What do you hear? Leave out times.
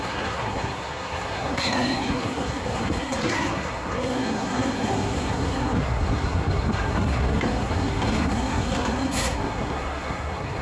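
Mack LR Labrie Automizer side-loader garbage truck running at the curb, with a steady whine, a lower tone that comes and goes, and a few sharp knocks.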